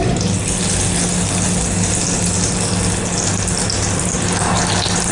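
Batter-coated carrot pieces sizzling as they are dropped into hot oil in a kadai for deep-frying; the sizzle comes up about half a second in and keeps going steadily, full of small crackles.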